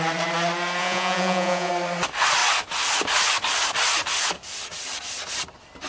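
An electric random orbital sander runs on a wooden cabinet door with a steady hum. About two seconds in, this gives way to hand sanding: sandpaper rasping along the door's edges in quick strokes, about four a second, softening the sharp corners.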